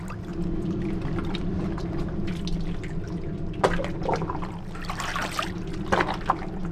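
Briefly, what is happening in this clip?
Water pouring and splashing in several bursts.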